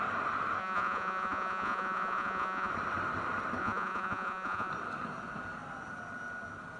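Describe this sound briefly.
LGB garden-scale model train running along its track, its electric motor and gearing giving a steady whine over the rattle of the wheels on the rails, with a few clicks.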